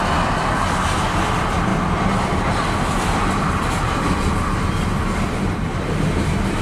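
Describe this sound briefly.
Covered hopper cars of a freight grain train rolling steadily past: a loud, continuous rumble of steel wheels on rail with clickety-clack over the joints.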